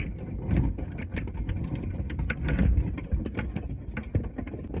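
Underwater sound picked up through a submerged camera inside a wire crab trap: a steady low rumble with irregular clicks and knocks.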